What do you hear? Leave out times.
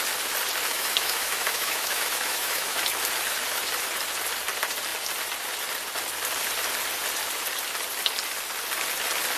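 Heavy rain pouring steadily onto a garden and paving, a dense even hiss dotted with scattered sharp ticks of single drops landing close by.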